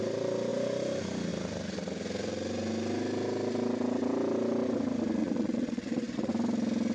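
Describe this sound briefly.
Manx Norton single-cylinder racing engine running just after a roller start, its revs rising and falling repeatedly under the throttle.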